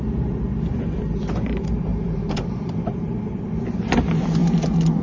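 Door locks of a Mazda CX-9 clicking as the unlock button on a new smart key is pressed twice during key programming, a sign that the car has accepted the key, over a steady low hum from the car. There are several short sharp clicks, the strongest about three and a half seconds in.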